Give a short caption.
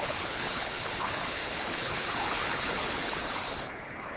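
Rushing water of a rocky stream and waterfall cascade.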